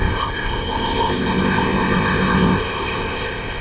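Road traffic, with a motor vehicle's engine running steadily close by and dying away about three seconds in.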